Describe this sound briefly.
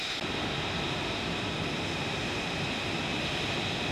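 Turbine engines of F-35B jets and a KC-130J idling: a steady rushing roar with a high, steady whine on top.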